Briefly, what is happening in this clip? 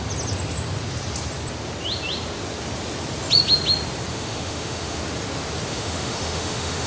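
Wind blowing through trees as a steady hiss, with several small birds calling.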